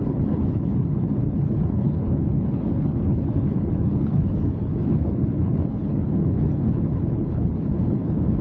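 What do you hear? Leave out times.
Airbus A321neo's Pratt & Whitney geared turbofan engines and rushing airflow, heard inside the cabin as a steady, loud, deep rumble at climb power just after takeoff, with a faint steady whine above it.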